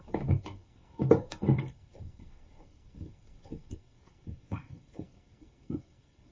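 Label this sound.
wire clamp tool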